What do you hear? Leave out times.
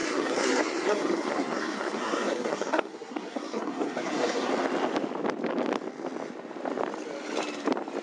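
Two-stroke motorcycle engines running on the move, their pitch repeatedly rising and falling as they rev up and ease off.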